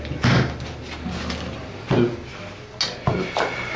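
Sharp taps and knocks of trading cards being set down and handled on a tabletop, about six over four seconds, the loudest about half a second in and several close together near the end.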